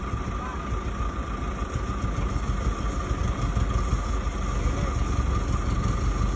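Diesel truck engine running steadily under load with a steady whine, as one truck strains on a tow rope to pull a loaded dump truck out of deep mud; it grows slightly louder toward the end.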